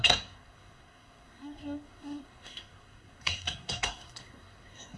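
Glass pan lid clinking and clacking against the rim of a tiny rose-gold saucepan as it is set down and shifted about: a sharp clack just after the start, then a quick cluster of clinks about three and a half to four and a half seconds in. The lid is too big for the pan and won't sit steady on it.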